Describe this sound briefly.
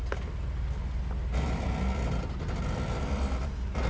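Off-road vehicle engine running steadily with a deep rumble.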